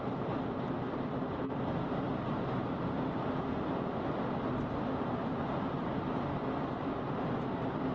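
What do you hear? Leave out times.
Steady road noise heard inside a car's cabin at motorway speed: tyre roar with a low engine hum.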